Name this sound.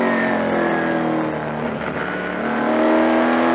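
race car engine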